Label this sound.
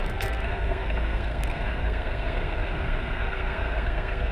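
boat propeller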